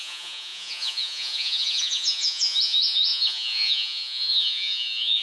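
Outdoor insects droning high and shrill, with quick chirping, sweeping notes over the drone that grow louder about one and a half seconds in.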